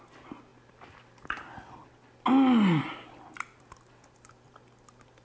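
A man's voiced sigh about two seconds in, falling in pitch, amid faint chewing and small mouth clicks.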